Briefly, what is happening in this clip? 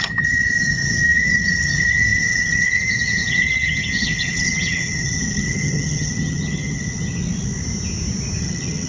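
Forest ambience with birds calling and chirping over a low rushing background.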